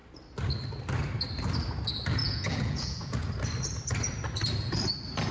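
Basketball being dribbled and players' sneakers squeaking on a hardwood gym floor during play, starting about half a second in with many quick thuds and short high squeaks.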